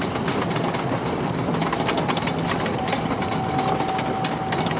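Wooden roller coaster train being hauled up the chain lift hill: a steady clatter of the lift chain with rapid, uneven clicking of the anti-rollback dogs, and a thin steady whine for a couple of seconds near the end.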